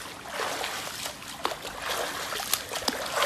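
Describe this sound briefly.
Splashing of a swimmer doing freestyle in place against a rope tether in a pool: arms slapping into the water in a repeated stroke rhythm over a constant wash of churned water.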